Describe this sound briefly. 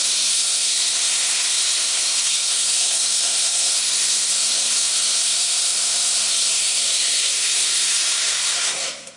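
Belt grinder running with a steel knife blade pressed against a coarse 36-grit belt on the flat platen, a loud steady grinding hiss over the motor's hum as the bevel is ground.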